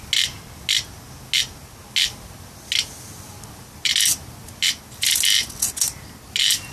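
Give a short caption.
A cicada giving short, harsh buzzing bursts over and over, in irregular clusters, as a puppy paws and mouths it: the insect's distress call. A bird chirps faintly now and then.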